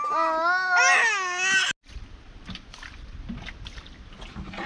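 A baby crying in long, wavering wails that cut off abruptly about one and a half seconds in. After that comes a quieter low rumbling noise with scattered faint clicks and knocks.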